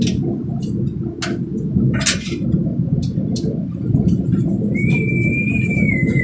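Sharp metallic clicks and taps from handling the air brake hose fittings on a trailer relay valve, the loudest about two seconds in, over a low steady rumble. In the last two seconds a thin, steady, high whistle sets in.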